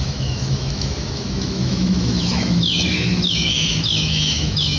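A bird calling four times in quick succession a little past halfway: short, high calls that each drop in pitch. Under it runs a steady low rumble.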